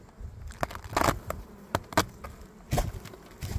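Honeybees buzzing over an opened hive, broken by several sharp rustles and knocks, the loudest about a second in.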